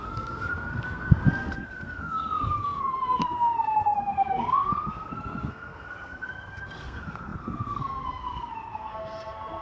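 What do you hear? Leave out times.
Emergency vehicle siren wailing.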